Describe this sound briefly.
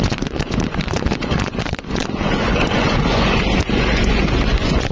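Wind buffeting the microphone of a camera on a moving bicycle: a steady rushing noise broken by constant irregular gusts.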